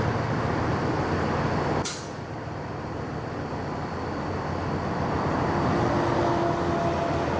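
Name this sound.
semi truck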